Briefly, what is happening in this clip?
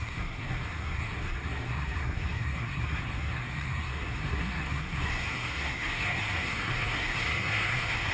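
Motorcycle riding at speed: a steady low engine drone under wind rush over the mounted camera.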